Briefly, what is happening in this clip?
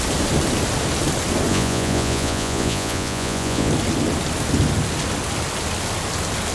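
Heavy rain, a steady hiss, on flooded streets.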